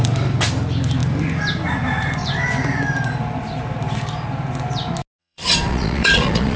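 Twigs crackling and popping as they burn in a clay wood stove, with a rooster crowing about one and a half seconds in. Near the end, one sharp metallic clink of a metal spatula striking an aluminium wok, the loudest sound.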